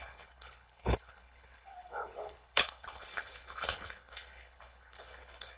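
Cardboard box and packaging being handled: scattered taps, clicks and rustles, with a sharp knock about three seconds in and a dull thump about a second later.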